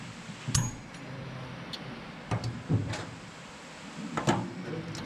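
Several separate metallic clinks and knocks as pliers and loose parts work against the steel finger-wheel shaft of a New Idea 323 corn picker's husking bed.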